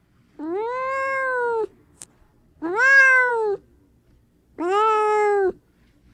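A cat meowing three times, long drawn-out meows of about a second each that rise and then fall in pitch, with a brief click between the first two and another meow starting at the end.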